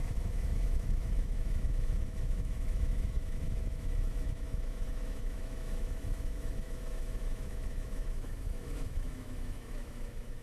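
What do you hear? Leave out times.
Kawasaki Z400 parallel-twin engine running steadily under way, with heavy wind rumble on the microphone.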